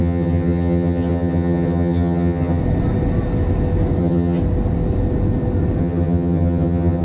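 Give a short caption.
Airliner cabin noise on approach to landing: a steady, loud rumble of engines and airflow, with a steady hum running through it.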